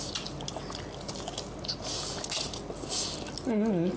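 A person chewing food close to the microphone, with soft wet clicks and a few short hissy bursts. A brief wavering vocal sound comes about three and a half seconds in.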